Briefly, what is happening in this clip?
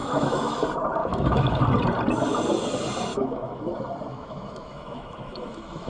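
A scuba diver breathing through a regulator underwater.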